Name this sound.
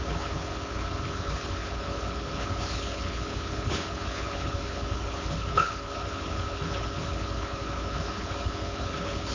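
electric motor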